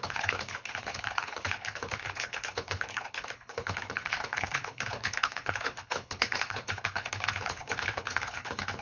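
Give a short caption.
Fast, steady typing on a 1989 Apple Extended Keyboard II with Alps SKCM Salmon switches and Apple Alps keycaps: a dense run of key clacks, broken by brief pauses a few times.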